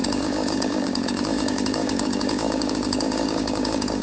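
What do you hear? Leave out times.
Husqvarna 236 X-Torq two-stroke chainsaw engine running steadily with the chain out of the wood.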